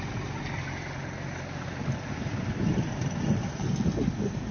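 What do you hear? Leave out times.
Heavy diesel goods trucks pulling slowly round a tight hairpin bend, a steady low engine drone with tyre noise that swells as each truck passes.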